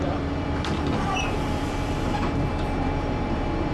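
Diesel engine of a single-deck bus idling at a stop, a steady low hum with a faint steady whine over it, heard from beside the bus.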